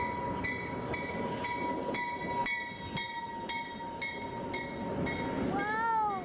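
Train pulling in alongside the platform: a steady rumble with a long, steady squeal that fades out about four and a half seconds in, and a high beep repeating about twice a second. Near the end, a short high cry that rises and falls in pitch.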